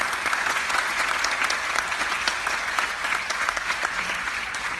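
Audience applauding: dense, steady clapping that thins slightly near the end.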